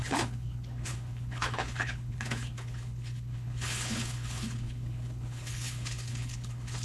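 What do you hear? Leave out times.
Hands tearing open and crinkling the wrappers of basketball trading-card packs, in short scattered bursts, over a steady low hum.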